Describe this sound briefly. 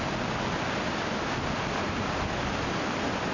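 Steady, loud rush of a car driving along a mountain road: wind buffeting the microphone over tyre and road noise.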